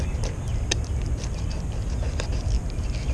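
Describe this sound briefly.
Knife cutting a fluke fillet on a cutting board: faint scattered clicks and scrapes of the blade against the fish and board.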